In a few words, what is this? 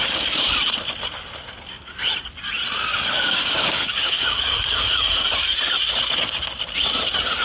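RC car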